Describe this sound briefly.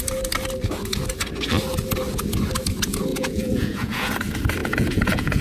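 Wet magic sponge (melamine foam) scrubbing a uPVC door panel by hand, in many quick, short rubbing strokes.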